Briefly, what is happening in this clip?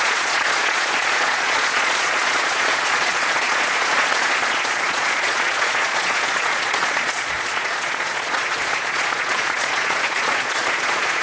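Large audience applauding: dense, steady clapping that holds at an even level throughout.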